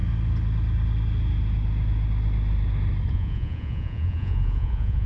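Truck engine and road noise heard inside the cab while driving: a loud, steady low rumble with a thin high whine over it that sags a little about three seconds in. The low rumble swells briefly near the end.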